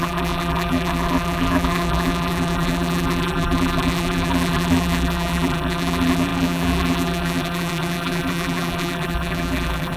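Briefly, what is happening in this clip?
CFMOTO CForce 600 ATV's single-cylinder, liquid-cooled engine running steadily while the quad is ridden, its note holding level with no hard revving.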